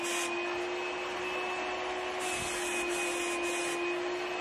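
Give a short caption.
QT5 HVLP turbine sprayer running with a steady, even whine, while the gravity-feed spray gun lays on a coat of paint in passes, its hiss coming and going as the trigger is pulled and released.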